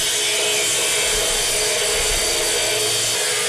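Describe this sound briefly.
Angle grinder with a cutting disc cutting through the lid of a rusty metal barrel: a steady whine with a grinding hiss.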